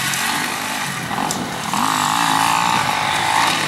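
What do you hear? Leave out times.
Enduro dirt bikes revving hard off-road. The engine pitch repeatedly climbs and drops with throttle and gear changes as they accelerate up a dirt trail.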